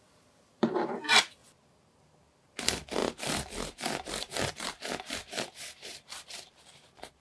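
Knife sawing lengthwise through a freshly baked Viennois roll on a wooden board, with a brief scrape about a second in. It is followed by a run of even back-and-forth strokes through the crust, about four a second, that fade toward the end.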